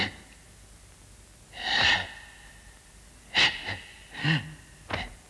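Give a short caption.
A martial artist's sharp, forceful breaths, about nine short bursts spaced irregularly, as he moves through a kung fu stance form.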